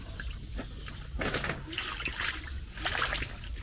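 Frogs splashing and shifting about in shallow water, with several short splashes starting about one and a half seconds in.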